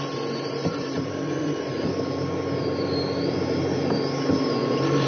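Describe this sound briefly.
Hollow-chisel mortising machine running and cutting mortises in hardwood.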